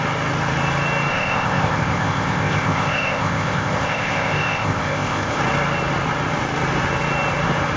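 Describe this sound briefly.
Engine on an Aust-Mech ADOG drive-over grain pit running steadily, driving its hydraulics as the drive-over ramps are raised.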